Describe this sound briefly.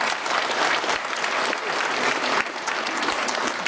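A large seated audience applauding steadily in a hall, many hands clapping at once.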